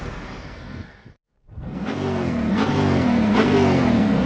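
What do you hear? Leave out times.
Ferrari Portofino's twin-turbo V8 accelerating away, its pitch climbing and dropping back through the gears.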